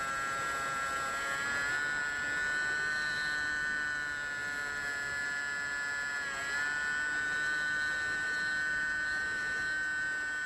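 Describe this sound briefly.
The Bixler 1.1's 2620-size 1900kv brushless outrunner motor and propeller whine at a steady high pitch, recorded by the camera on board.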